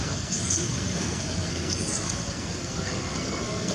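Outdoor ambience of a steady low rumble and an even high hiss, with three short high chirps spread through it.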